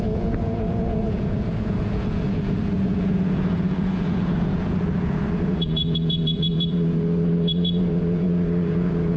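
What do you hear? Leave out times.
Motorcycle engine running under way with wind rushing past, holding a steady pitch most of the time.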